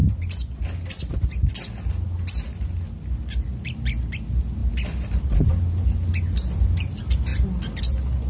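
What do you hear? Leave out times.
Sunbirds calling in quick succession.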